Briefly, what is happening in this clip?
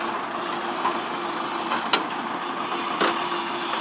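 Farm tractor engines running steadily, with a few short knocks and clanks now and then.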